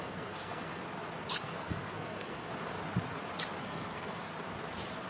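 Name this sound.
parrot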